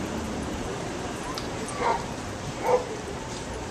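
Small dog barking twice, two short yaps about a second apart, over steady street background noise.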